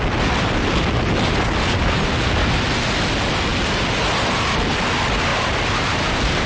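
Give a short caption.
Wind rushing over the microphone of a camera on a moving vehicle: a loud, steady roar.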